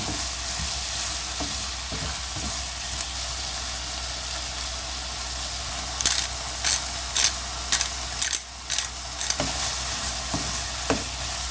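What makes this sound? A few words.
frying food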